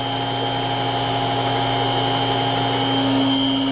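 Three-phase electric motor spinning steadily on a variable-frequency drive set to about 30 Hz, a little more than half its full speed: an even machine hum with several high steady whines.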